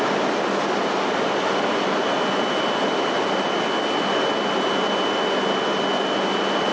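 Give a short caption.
Steady, loud mechanical drone with a thin high whine running over it, unchanging throughout.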